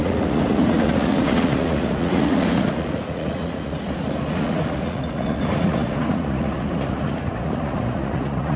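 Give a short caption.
Freight train cars rolling past at speed.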